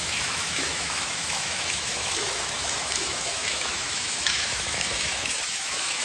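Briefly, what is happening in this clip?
Water dripping and trickling in a wet railway tunnel: a steady, rain-like hiss with scattered drops.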